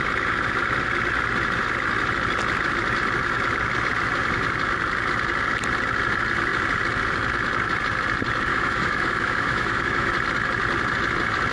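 Boat motor idling steadily, an even mechanical hum. A single brief knock sounds about two-thirds of the way through.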